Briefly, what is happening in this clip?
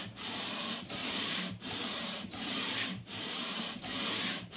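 Aluminium cylinder head of a Toyota 2TR engine being rubbed back and forth by hand on sandpaper over a flat glass plate.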